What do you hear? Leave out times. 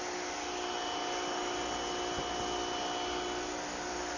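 Rock & Rocker electric pressure washer running under load: a steady hiss of the water jet from the 40-degree tip hitting the wall, over the steady whine of the pump motor.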